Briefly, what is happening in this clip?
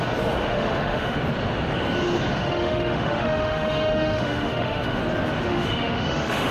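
Steady ambience of a large metro station concourse: an even low rumble with faint distant voices.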